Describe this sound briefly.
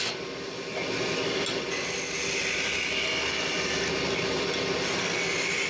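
Wood lathe spinning a wooden spindle while a hand-held turning tool cuts and scrapes along it: a steady, loud rasping.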